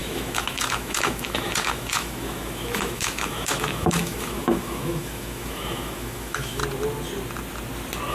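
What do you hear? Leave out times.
Hard plastic Davy Jones Happy Meal figure handled in the fingers and knocked against a wooden table: a quick run of light clicks and taps, a few scattered ones.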